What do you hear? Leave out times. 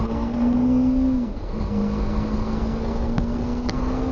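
BMW G 310 GS's single-cylinder engine accelerating through the gears.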